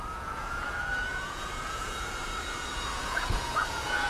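Emergency vehicle sirens wailing in slow rising and falling sweeps, with more than one tone overlapping. One sharp thump about three and a half seconds in.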